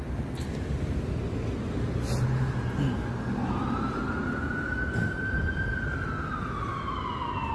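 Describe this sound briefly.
Ambulance siren over city traffic noise.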